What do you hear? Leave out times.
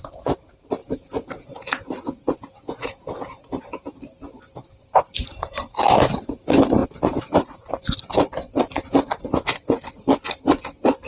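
Close-miked chewing and crunching of raw vegetables dipped in sambal, wet mouth clicks throughout.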